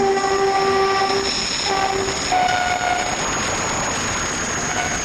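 WAP-7 electric locomotive's horn sounding as it leads a passenger train past at speed: a long blast on a lower note, a short repeat, then a blast on a higher note. Underneath is the steady rush and wheel clatter of the train running by.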